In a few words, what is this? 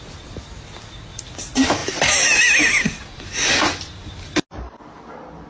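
door hinge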